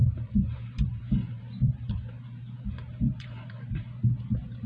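Close-up chewing of a mouthful of shawarma with the mouth closed: soft low thuds about two a second, with a few faint wet clicks, over a steady low hum.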